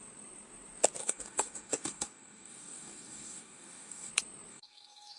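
Steady high insect trill over a hiss, broken by a handful of sharp clicks. About four and a half seconds in it cuts off, and a soft held tone with quick falling chirps begins.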